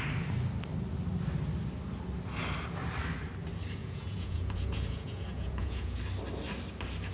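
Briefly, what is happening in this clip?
Chalk writing on a chalkboard: sharp taps and short strokes as arrows are drawn and a word is written, over a steady low background hum.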